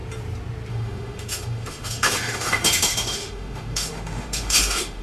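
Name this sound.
tools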